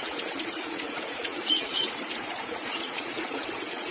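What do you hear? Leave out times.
Crickets chirping in a steady, high, even trill over the soft rush of a flowing stream.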